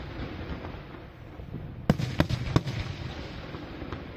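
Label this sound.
fireworks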